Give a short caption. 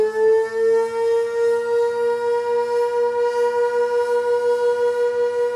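Sentry 16V1T-B mechanical outdoor warning siren sounding its attack signal.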